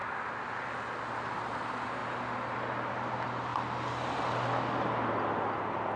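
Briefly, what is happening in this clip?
Freight train passing at a distance, with two BNSF diesel locomotives in it.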